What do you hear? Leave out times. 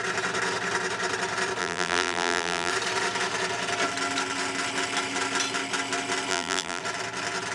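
Benchtop drill press motor running steadily while its bit drills a clearance hole through a brass harmonica reed plate.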